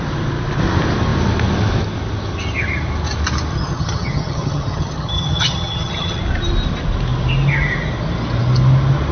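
Outdoor background: a loud noise builds over the first two seconds and cuts off suddenly, followed by a steady low rumble of traffic with a few short bird chirps.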